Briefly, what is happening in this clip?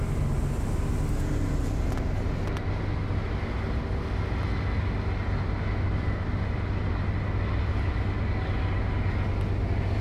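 Steady low drone of a boat's engine under way, with water rushing along the hull.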